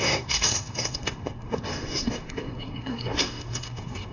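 Close-miked eating sounds of crab and shrimp: a short slurp, then wet lip smacks and clicks while sucking meat and sauce off the fingers, with one sharp smack about three and a half seconds in.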